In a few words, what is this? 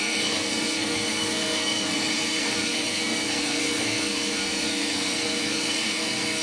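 engine room machinery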